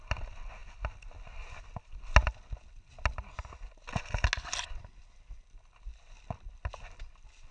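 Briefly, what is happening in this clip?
Irregular crunching and knocking of travel over a rocky dirt trail.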